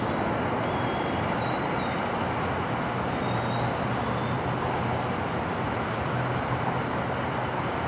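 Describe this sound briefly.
Diesel locomotive running slowly, a steady rumble with a low engine hum.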